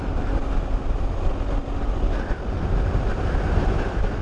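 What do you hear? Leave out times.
BMW motorcycle riding at speed, its engine note rising and falling gently, under a steady low rumble of wind on the microphone.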